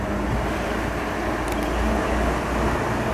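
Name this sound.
bus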